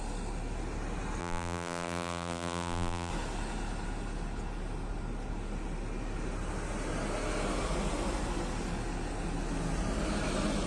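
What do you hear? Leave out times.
A column of military trucks passing one after another on a wet road.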